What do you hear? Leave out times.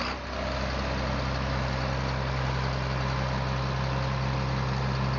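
John Deere 4960 tractor's six-cylinder turbo diesel engine running steadily as the tractor is driven slowly.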